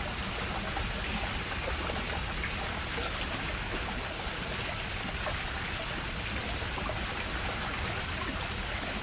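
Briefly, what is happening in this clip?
Steady rush of flowing water, an even unbroken splashing hiss.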